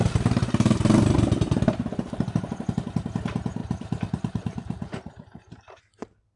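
Small motorcycle engine pulling up, then idling with an even putter that slows and dies away about six seconds in. A single sharp click follows just after.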